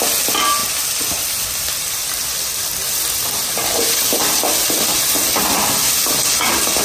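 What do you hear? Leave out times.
Chopped onions sizzling in hot oil in a metal kadai while a wooden spatula stirs them, scraping against the pan now and then. The onions are being sautéed in a mustard-seed and dal tempering.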